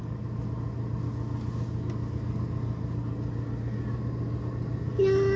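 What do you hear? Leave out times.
Car engine running with a steady low hum, heard from inside the cabin.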